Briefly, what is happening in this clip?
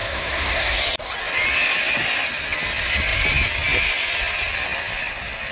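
Traxxas TRX-4 RC truck's electric motor and gear drivetrain whirring and ratcheting as it is driven over rough ground.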